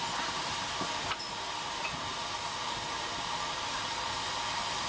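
Narrow-gauge steam locomotive standing with steam hissing steadily.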